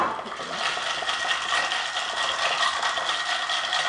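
Ice cubes clinking and rattling against a glass jar as iced coffee is stirred with a long straw, a steady run of small clinks with a sharper clink just after the start.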